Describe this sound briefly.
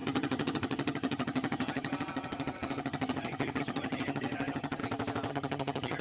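1986 Honda TRX200SX air-cooled single-cylinder four-stroke engine idling steadily in neutral, with a rapid, even chuff through an empty homemade muffler.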